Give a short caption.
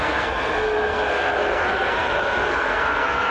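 Jet airliners' engines heard in two passes: first an Airbus A320 close by the runway, loud with a whine that falls in pitch, cutting off suddenly.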